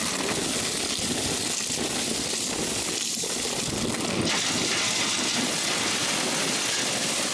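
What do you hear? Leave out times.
Crushed ice pouring from an overhead ice-plant chute into a plastic basket.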